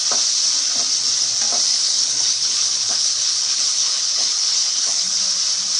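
Chicken, onion and prawns sizzling steadily in hot oil in a nonstick wok while being stir-fried, with faint, regular scrapes of the spatula against the pan.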